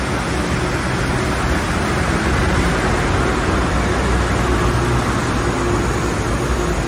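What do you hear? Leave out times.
Steady rumble of road traffic mixed with the rushing of floodwater in a concrete creek channel.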